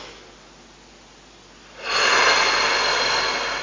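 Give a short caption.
A man's deliberate breathing paced with a slow seated side-bend stretch.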